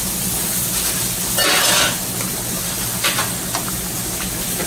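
A metal spoon scraping and clinking against a skillet while stirring potatoes down into a stewed chicken sauce. The longest, loudest scrape comes about one and a half seconds in, with a few lighter clinks later, over a steady low hum.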